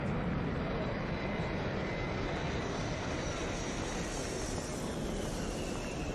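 Steady rumble of a jet aircraft's engines, with a faint high whine that grows stronger about halfway through.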